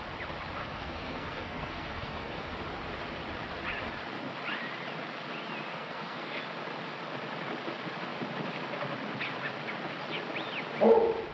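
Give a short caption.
Steady heavy hiss of an early sound-film soundtrack.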